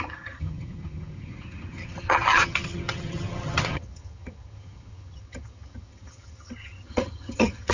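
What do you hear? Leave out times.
Hacksaw scraping through a plastic water spigot in a few short strokes.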